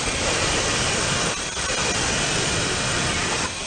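Table saw running while a wooden board is ripped lengthwise and pushed through with a push stick: a loud, steady, hissy whir, dipping briefly about one and a half seconds in and again near the end.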